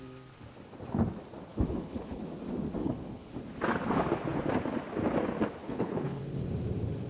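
Thunder: two sharp cracks about a second in, then a long rolling rumble from about four seconds.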